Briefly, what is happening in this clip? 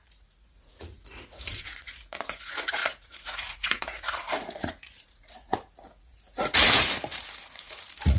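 Bead-filled slime being squeezed and pulled out of plastic tubs and dropped into a bin lined with a plastic bag. There are irregular sticky clicks and rustling in stretches, broken by about four sharp, louder knocks.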